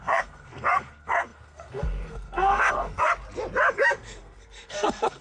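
A pack of stray dogs barking, about a dozen short barks coming in quick runs with brief pauses between them.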